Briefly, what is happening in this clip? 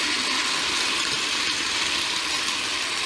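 Several battery-powered Plarail toy trains running on plastic track: a steady, high-pitched whir of small gear motors.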